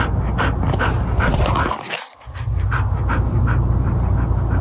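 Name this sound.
dog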